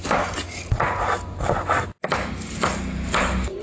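Kitchen knife slicing a yellow bell pepper into strips on a wooden chopping board: about five sharp knocks of the blade striking the board, with a brief break about halfway.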